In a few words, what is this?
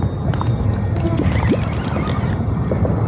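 reel clicker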